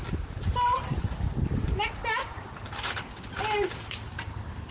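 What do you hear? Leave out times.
A trampoline being bounced on, with short thumps and low rumbles from the mat. Over it runs a steady string of short, pitched, voice-like calls.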